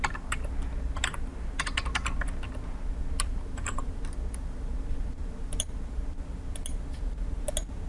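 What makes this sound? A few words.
computer keyboard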